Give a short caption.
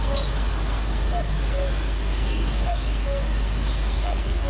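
Scattered faint bird chirps and short calls over a steady background hiss and low hum.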